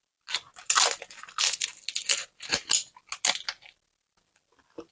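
Crisp grilled kombu being bitten and chewed: a quick run of sharp, irregular crunches from about half a second in until nearly four seconds in.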